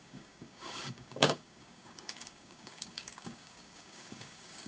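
Clear plastic shrink wrap being torn and peeled off a trading-card hobby box: crinkling and rustling, with one loud sharp crack about one and a half seconds in, then lighter crackles.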